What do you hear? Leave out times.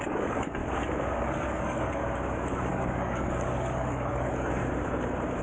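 Fishing boat's engine running steadily, a low hum under wind and water noise.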